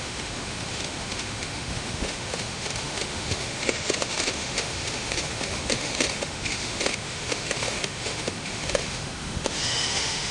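Dry fu-based hera groundbait being mixed by hand in a plastic bowl: irregular light taps and scratches of fingers working the powder against the bowl, over a steady background hiss.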